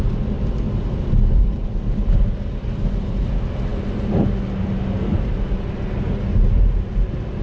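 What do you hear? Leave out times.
Inside the cabin of a 2012 Audi A7 3.0 TDI, its V6 diesel cruising at about 60 km/h: a steady low engine and road rumble with tyre noise from the wet road.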